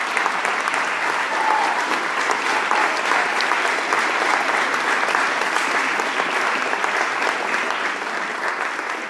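Audience applauding steadily, a dense patter of many hands clapping that starts to fade near the end.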